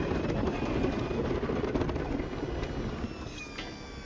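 Pickup truck's red snowplow blade pushing through deep snow, heard close up at the blade: a dense rushing scrape of packed snow with the truck's engine under it, easing off near the end. Thin steady whistling tones come in during the last second or so.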